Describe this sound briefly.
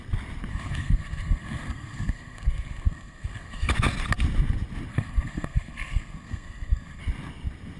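Irregular scuffing and thumping of footsteps in mud and gloved hands working a rope as a runner hauls himself up a steep slope.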